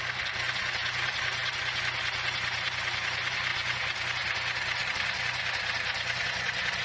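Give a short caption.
Nissan Skyline 2000GT-X's twin-SU-carburettor straight-six idling steadily with the bonnet open: an even, settled idle with light mechanical clatter from the top end.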